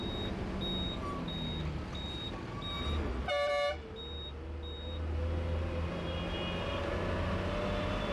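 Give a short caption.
Bus engine heard from inside the cabin, accelerating.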